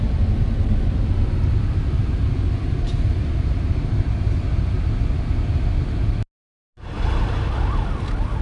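Excavator engine running, heard from inside the cab as a steady low rumble. It cuts out abruptly about six and a half seconds in; a steady rumble then resumes with a wavering tone rising and falling over it.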